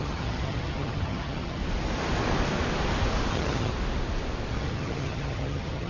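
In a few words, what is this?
surf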